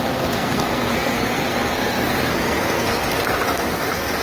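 HO-scale Chessie System model diesel locomotive running along the track with a steady whirring hum of its motor and wheels.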